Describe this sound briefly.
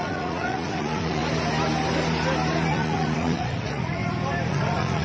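A heavy truck's engine running as it passes close by.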